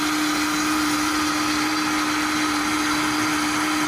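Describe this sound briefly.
Vitamix blender motor running steadily, blending a broccoli-and-cheese soup, with one steady pitched hum over an even whir. It is a long continuous run, the kind that heats the soup in the jar.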